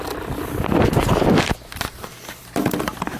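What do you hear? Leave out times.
Handling noise.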